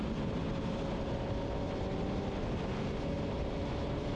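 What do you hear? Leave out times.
Motorcycle engine running at cruising speed on the move, with a loud rush of wind over the microphone; the engine note drifts gently up and down in pitch as the throttle changes.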